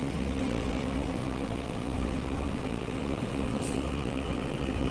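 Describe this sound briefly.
Ten-car EMU900 electric multiple unit moving along the platform: steady wheel-on-rail rumble with electric motor hum.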